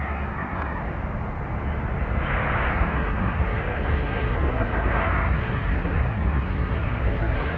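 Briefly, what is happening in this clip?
Airbus A321neo jet engines heard across an airfield as the airliner lands, a steady whine on approach.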